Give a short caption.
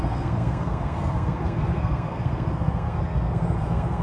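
Miniature railway train, a diesel-powered E2 tank engine body shell hauling passenger carriages, running past at a distance: a steady low rumble.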